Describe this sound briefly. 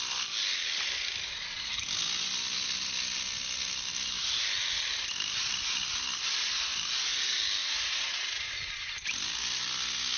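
Handheld electric power tool running hard against an old concrete and stone foundation, a steady high whine over a loud grinding clatter.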